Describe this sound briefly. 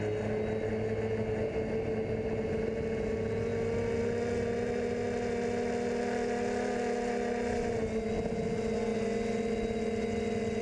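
DJI F450 quadcopter's brushless motors and propellers humming loudly as heard from the GoPro on its frame, a steady multi-toned drone whose pitch shifts several times as the throttle changes.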